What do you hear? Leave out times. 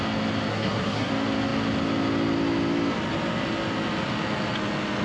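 Zontes G155's single-cylinder engine running under way, heard from the rider's seat along with wind and road noise. The engine pitch drops and climbs again several times as the revs fall and rise.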